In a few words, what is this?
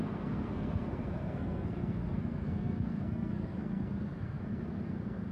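vehicle engine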